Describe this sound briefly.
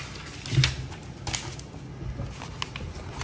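Scattered clicks, knocks and rustles of objects and a sheet of paper being handled on a desk.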